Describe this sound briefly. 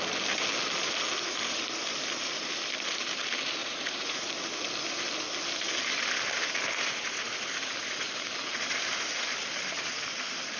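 Mountain bike rolling along a gravel dirt road: steady tyre noise on the gravel, with the bike rattling over the bumps.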